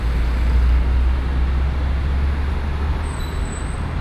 Zhongzheng Rd., Taoyuan Dist., Taoyuan City - At the bus station
At the bus station, Traffic sound